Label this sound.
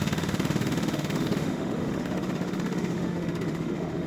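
boat engine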